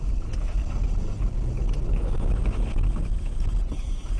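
Dashcam recording of a car driving: a steady low rumble of engine and tyre noise inside the cabin, with a few faint clicks.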